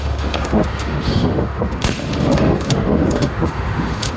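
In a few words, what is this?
shotgun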